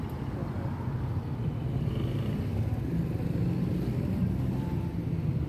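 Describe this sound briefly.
Street traffic: cars and motor scooters running along the road.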